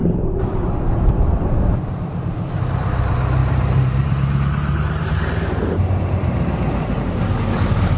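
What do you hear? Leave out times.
Scania 164 truck's V8 diesel engine running as the tractor unit drives past, its note rising and falling as it accelerates.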